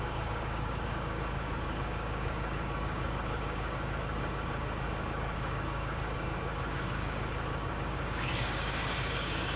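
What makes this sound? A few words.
power drill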